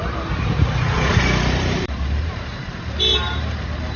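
Road traffic noise from a passing motor vehicle, rising over the first two seconds. Then a single short vehicle horn toot about three seconds in.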